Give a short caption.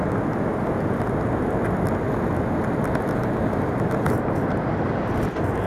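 Steady, loud rushing noise with no voices.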